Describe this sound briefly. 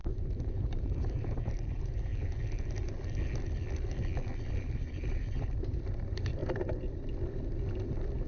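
Mountain bike being ridden at speed: a steady rush of wind on the microphone and tyre rumble, with now and then a short click or rattle from the bike.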